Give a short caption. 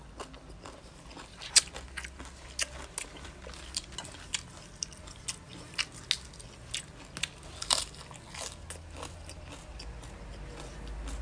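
Close-up chewing and biting of raw crab with papaya salad.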